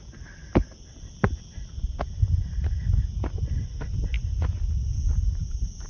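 Footsteps on dry, stony ground, a sharp step every second or so, over a steady high buzz of summer insects. A low rumble builds up from about one and a half seconds in.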